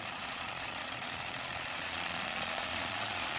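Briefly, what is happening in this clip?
Multi-engine modified pulling tractors' engines running loud at the starting line, their pitch stepping up and down as the throttle is blipped.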